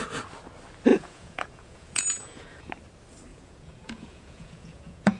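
Handling of a 5-gallon plastic paint pail: a scatter of plastic knocks and clicks, with a short metallic clink about two seconds in as the small metal opener tool and the spout cap land on gravel. Further single clicks follow as the pail is lifted by its wire handle and tipped to pour.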